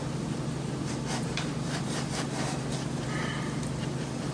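Dog nosing through treat packages inside a cardboard box, making faint soft rustles and clicks over a steady low hum.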